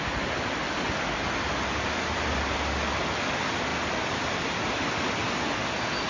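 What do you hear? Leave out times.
Glacier-fed mountain river, swollen with meltwater, rushing over rocks and rapids in a steady, even rush of water.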